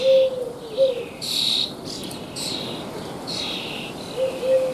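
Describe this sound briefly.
Young common starlings begging for food at a nest box.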